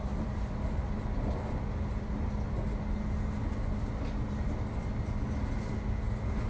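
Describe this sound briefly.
Running noise inside a JR 381 series limited express electric train car: a steady low rumble of wheels on rail, with a few faint clicks.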